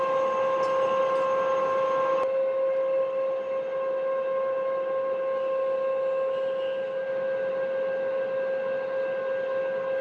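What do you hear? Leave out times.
Metal lathe turning a tin bronze workpiece: a steady whine held at one pitch throughout, over machining noise whose texture shifts several times.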